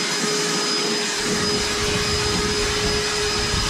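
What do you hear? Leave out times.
EGO battery-powered backpack leaf blower running, blowing grass clippings off a concrete walk.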